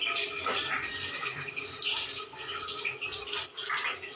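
A few light clicks and knocks of steel kitchen utensils over the faint steady hiss of a lit gas stove burner.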